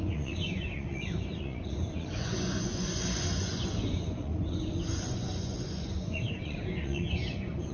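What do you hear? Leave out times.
Small birds chirping in quick clusters of short falling notes over a steady low hum of outdoor background noise.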